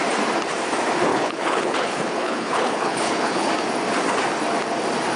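Steady roar of air and machinery inside an airport jet bridge, broken by irregular clunks of footsteps on the jet bridge's floor as it is walked toward the aircraft door.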